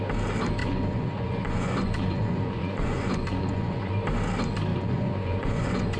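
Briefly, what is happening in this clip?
Metal shaper taking a 40 thou cut in metal.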